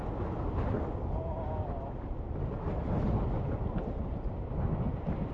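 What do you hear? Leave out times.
Wind buffeting the microphone of a chest-mounted action camera, a steady rumbling rush.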